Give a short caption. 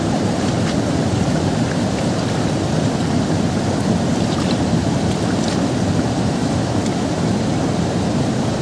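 Steady, even rushing of flowing water, unbroken throughout, with a few faint ticks.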